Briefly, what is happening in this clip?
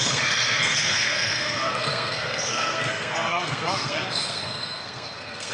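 Youth basketball game sounds in a large gym: a basketball bouncing on the hardwood court under a steady mix of players' and spectators' voices and shouts.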